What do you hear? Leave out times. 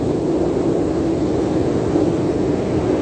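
Steady, even roar of sea surf breaking on a sandy beach, with no distinct surges from single waves.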